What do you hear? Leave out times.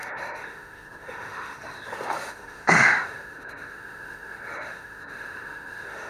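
Soft breathing over quiet outdoor ambience.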